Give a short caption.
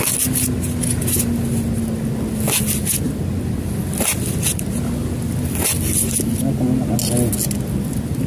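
Close handling noise, clothing rustling and a few sharp clicks from hands working, over a low steady hum.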